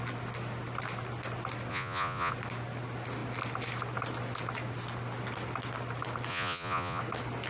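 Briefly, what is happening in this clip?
Origami paper crinkling and rustling faintly in the hands as it is folded and creased, in many short crackles, over a faint steady low hum.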